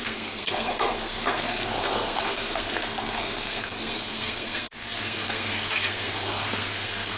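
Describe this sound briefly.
Peanuts deep-frying in hot oil in a metal kadai: a steady sizzle, with a perforated metal skimmer stirring and clinking against the pan again and again.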